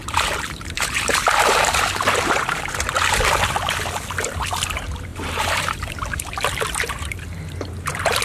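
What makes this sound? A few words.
water splashing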